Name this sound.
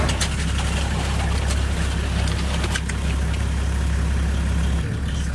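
vehicle engine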